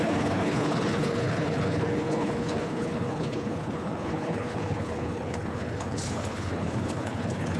Santiago de Cuba, calle Alameda, traffic
6 December 2003, ~11:00